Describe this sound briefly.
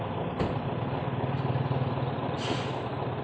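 Hino truck's diesel engine running as the loaded truck moves off.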